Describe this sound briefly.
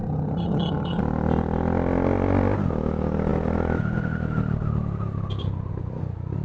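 Bajaj Pulsar 220's single-cylinder engine running through an aftermarket Akrapovic carbon slip-on exhaust while the bike is ridden.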